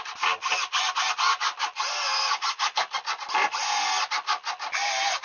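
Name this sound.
cordless drill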